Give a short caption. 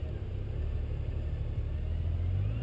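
Honda Gold Wing motorcycle engine running at low road speed, its pitch shifting up and down with the throttle.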